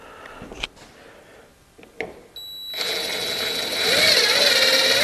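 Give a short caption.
Cordless drill running, boring a pilot hole into a UTV's rear body panel.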